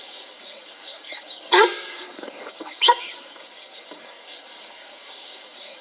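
Sambar deer alarm call: a loud, short honk about one and a half seconds in, then a fainter call about a second later, over background birdsong. The call is the sambar's warning at the tiger.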